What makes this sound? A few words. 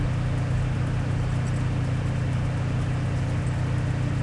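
hum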